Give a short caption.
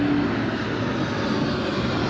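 Airplane passing overhead.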